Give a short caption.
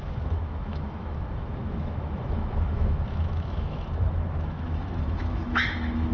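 City street traffic: a steady low rumble of vehicles.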